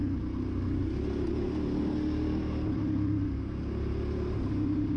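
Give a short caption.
Off-road motorcycle engine running while riding a rough dirt trail, its pitch rising and falling with the throttle.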